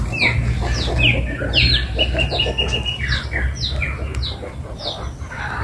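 Small songbirds chirping faintly: many quick, downward-slurred chirps, with a short run of evenly spaced notes on one pitch about two seconds in.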